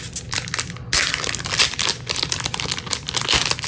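Foil wrapper of a Magic: The Gathering booster pack being torn open by hand, crinkling and crackling, growing sharply louder about a second in.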